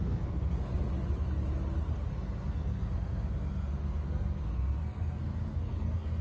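Traffic moving slowly through a flooded street: car and lorry engines running steadily under a constant wash of water churned up by the tyres.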